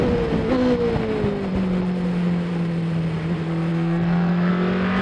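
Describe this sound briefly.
Formula Renault 3.5 V6 engine heard onboard as the car slows for a corner.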